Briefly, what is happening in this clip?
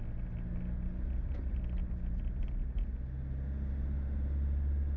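A car driving, with a steady low engine hum and road rumble throughout. The engine note steps up and down in pitch a few times as the speed changes.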